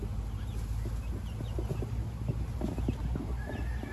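Backyard chickens and turkeys clucking and peeping softly, with short high chirps scattered through, over a steady low rumble.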